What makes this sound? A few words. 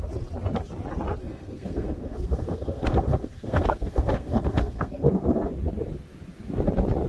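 wind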